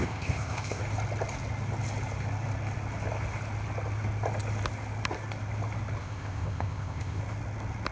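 Water washing and splashing as stand-up paddles stroke through a canal, over a steady low drone, with a few faint ticks from the paddles and boards.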